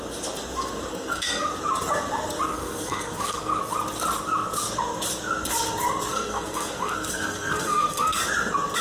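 A miniature pinscher and a puppy whining in short, high cries that rise and fall, one after another, begging to be let into the house. Now and then paws scratch at the glass door.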